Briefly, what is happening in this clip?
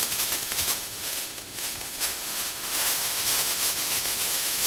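Disposable plastic apron crinkling and rustling in an uneven, continuous run of crackles as it is unfolded and put on.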